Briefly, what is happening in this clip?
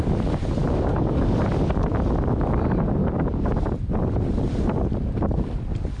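Steady wind buffeting the microphone on a small fishing boat, with its outboard motor running and choppy sea water washing against the hull.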